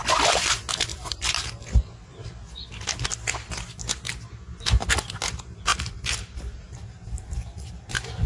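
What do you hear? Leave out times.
A large landed fish flopping on wet mud: irregular sharp slaps and crackles.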